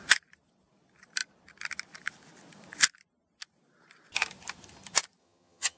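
Rifle cartridges being pressed into a detachable box magazine: a series of sharp clicks and short metallic clatters, several apart with silent gaps between them.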